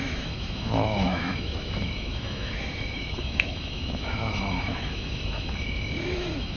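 Night chorus of insects: a steady high trill with a short chirp repeating about every second and a half. A single sharp click about three and a half seconds in.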